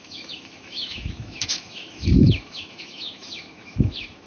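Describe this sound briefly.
Many small birds chirping over a steady soft hiss of rain. Several low thuds come through.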